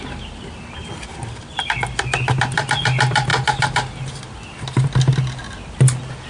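Clear plastic tub shaken and tapped against the mouth of a plastic pump sprayer to empty powdery crystals into it: a fast run of light plastic clicks, about ten a second, for some two seconds, then a few scattered knocks, the sharpest about six seconds in.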